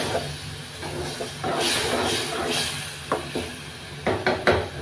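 Tomato-and-onion masala sizzling in a steel kadai as it is stirred with a spoon, with a few short scrapes and knocks of the spoon against the pan near the end.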